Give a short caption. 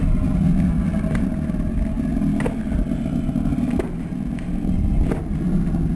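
Low rumbling wind noise on the camcorder microphone.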